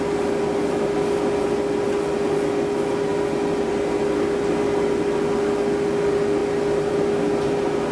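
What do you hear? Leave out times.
Speedy stand pet dryer blowing hot air for fluff drying a poodle's coat, running steadily as a rush of air with one held humming tone.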